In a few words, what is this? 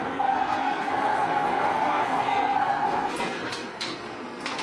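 light-rail train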